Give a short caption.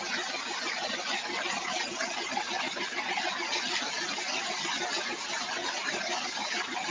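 Water jet from a hose spraying onto a tractor-mounted rotavator, a steady hiss.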